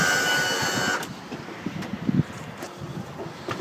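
The outboard's power trim/tilt electric pump motor runs with a steady whine and cuts off about a second in. After that there are a few faint knocks and scuffs.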